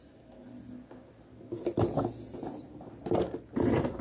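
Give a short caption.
Cardboard toy box being opened by hand, with scattered taps and scrapes of the flaps and sleeve.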